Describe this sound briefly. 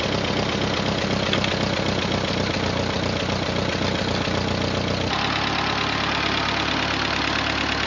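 Ford 8N tractor's four-cylinder flathead engine running steadily at a slow idle.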